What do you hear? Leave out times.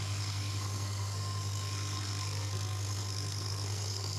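Supore LE-520 automatic lens edger grinding a spectacle lens: the motor runs with a steady low hum under the hiss of the lens on the grinding wheel.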